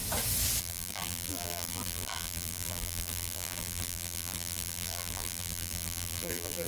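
Garlic, mushrooms and onion sizzling in a hot skillet while being stirred with metal tongs, with a few sharp clicks of the tongs against the pan. A voice is briefly heard near the end.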